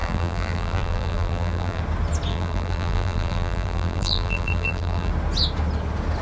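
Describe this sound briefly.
A steady low rumble with birds chirping several times in short, high, falling calls.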